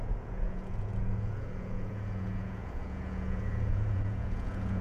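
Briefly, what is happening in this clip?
The two Pratt & Whitney Twin Wasp radial engines of a Consolidated PBY Catalina flying boat running overhead in a low display pass, with a slow, even pulsing beat between the two engines.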